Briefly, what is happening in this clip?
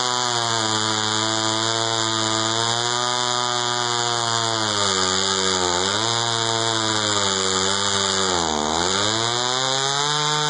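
Echo CS-500VL two-stroke chainsaw with a 20-inch bar cutting through a large red oak slab, its engine running at high speed under load.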